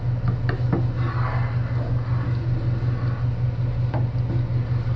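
A wooden spatula stirring noodle soup in a pot: soft swishing with a few light knocks against the pot, several in the first second and one more about four seconds in, over a steady low hum.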